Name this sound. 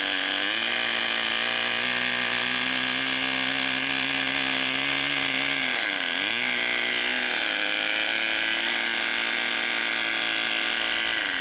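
model engine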